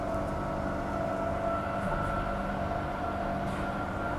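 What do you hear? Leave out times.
Inside a Transperth A-series electric multiple unit on the move: steady running noise of the train with a whine from its electric drive that slowly rises in pitch as it picks up speed.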